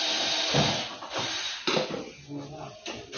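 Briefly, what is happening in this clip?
Cordless power drill running in steady bursts.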